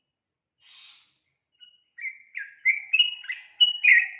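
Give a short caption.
Female yellow-vented bulbul (trucukan) singing.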